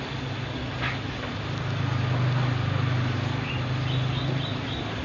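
Steady low hum that swells for a couple of seconds near the middle, with a few short high chirps above it.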